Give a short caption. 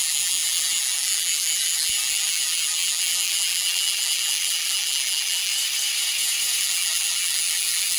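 Handheld angle grinder with an abrasive disc grinding steel.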